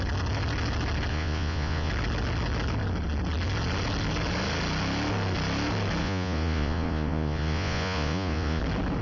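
Chevrolet Scottsdale pickup's 350 V8 running loud and open through an exhaust rusted off at the Y-pipe, in effect a straight pipe. It idles, is revved up and down several times from about three to nine seconds in, then settles back to idle.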